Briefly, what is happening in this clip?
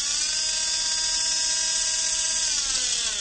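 2215 3200kv brushless motor driving a 3D-printed PLA mini outboard.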